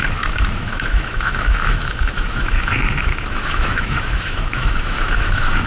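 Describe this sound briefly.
Light wind buffeting the microphone of a GoPro action camera, a fluctuating low rumble with a faint steady hum above it, broken by a few sharp clicks.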